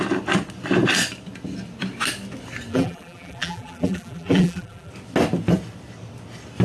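Mossberg 500 shotgun's bolt assembly being worked into the receiver by hand: irregular metal clicks and knocks of steel parts seating. A few of the knocks are louder than the rest.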